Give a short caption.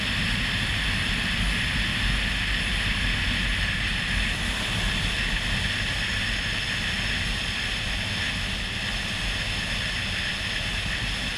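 Motorcycle cruising steadily at road speed: a low engine drone under the rush of wind on the microphone.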